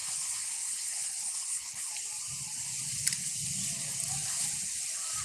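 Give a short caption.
A small cutter and blade being worked on a bougainvillea graft.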